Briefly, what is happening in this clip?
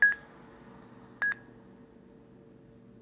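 SCP-860 Bluetooth speaker microphone powering on.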